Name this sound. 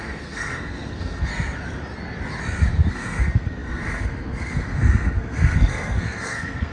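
crow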